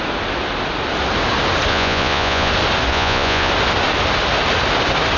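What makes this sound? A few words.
ambient noise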